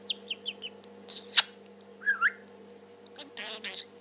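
Budgerigar chattering to itself: a quick run of short chirps, a sharp click, a warbling whistle, then a buzzy rasp near the end.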